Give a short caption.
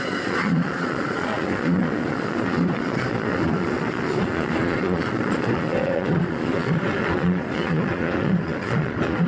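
Steam locomotive 03 2155-4, a DR class 03 Pacific, pulling away.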